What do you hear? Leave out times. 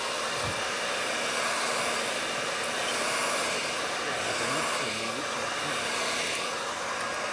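A 1500 W electric heat gun blowing hot air steadily while plastic is melted to weld a mesh patch into a cracked plastic barrel, with a few faint low knocks.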